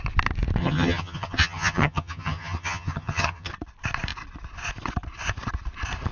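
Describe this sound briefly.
Wind buffeting the microphone and choppy lake water slapping against a small aluminum boat's hull: an uneven, continuous rumble and splashing.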